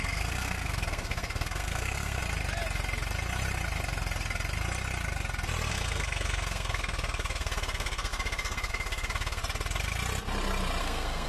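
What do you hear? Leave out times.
Swaraj 744 FE tractor's three-cylinder diesel engine running hard under load, the revs rising and falling over and over as the tractor works its way out of deep mud.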